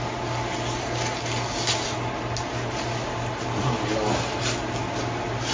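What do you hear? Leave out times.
Light crinkling and clicking of a clear plastic wrapper being handled, over a steady low electrical hum.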